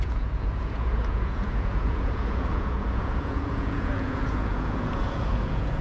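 Steady low rumble and hiss of outdoor ambience, with a tennis racket striking a ball once near the end and a few fainter ticks of distant play.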